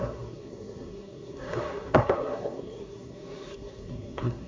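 Bowls being handled and set down on a kitchen countertop: a sharp knock at the start, a brief rustle and another sharp knock about two seconds in, and a light tap near the end, over a faint steady hum.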